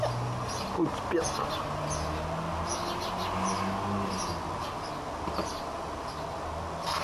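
Pet parrots giving a few short, sharp calls, two loud ones close together about half a second in and another near the end, over a steady low background hum.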